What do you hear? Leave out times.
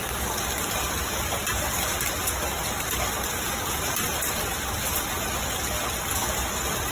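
Steady rain falling: an even hiss, broken by irregular sharp ticks of single drops landing close by.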